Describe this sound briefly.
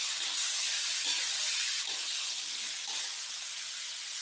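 Chicken pieces sizzling in hot oil in a metal wok, with a metal spatula scraping and clinking against the wok as they are stirred.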